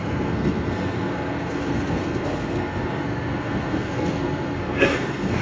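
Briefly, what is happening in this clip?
Commuter train running along the track, heard from inside the carriage.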